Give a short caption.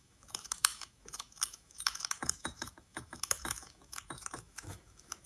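African pygmy hedgehog crunching dry kibble.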